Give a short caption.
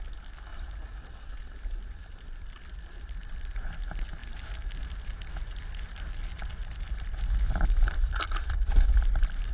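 Snowboard sliding over snow, with wind rumbling on the GoPro Hero3's microphone: a steady hiss and scrape of the board on the snow.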